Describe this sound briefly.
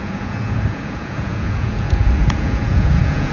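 A low, irregular rumbling noise that fluctuates in loudness, with a faint steady hum above it.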